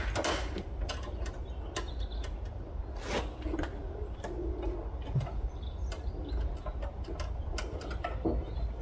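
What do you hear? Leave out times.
Irregular small metallic clicks and taps from a steel brake pipe and its fitting being handled.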